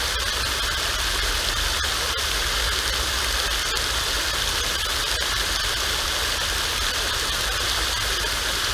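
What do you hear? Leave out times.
Dandelion-style fountain: water jets spraying out in a dome and falling back into the basin, a steady, even rush of splashing water.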